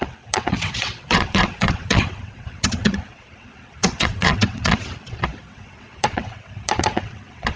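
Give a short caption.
Computer keyboard keys and mouse buttons clicking, in short bursts of quick taps separated by pauses.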